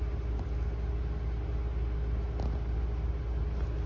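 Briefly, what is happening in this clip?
A steady low hum and rumble of background machine noise.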